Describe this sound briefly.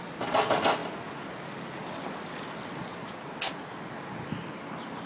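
Cats eating from bowls on paving.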